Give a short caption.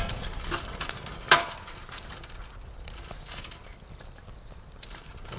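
Split firewood logs knocking as they are laid by hand into a burning stainless-steel fire pit.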